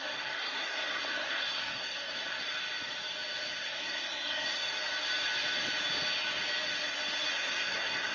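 Boeing 747-400's four jet engines at low taxi power: a steady whine of several high tones over a rushing hiss, getting slightly louder about five and a half seconds in.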